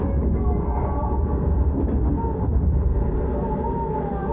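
Onboard running sound of a Tokyu 9000 series electric train: a steady rumble of wheels on rail, with a wavering whine from its early Hitachi GTO-VVVF inverter drive that comes and goes.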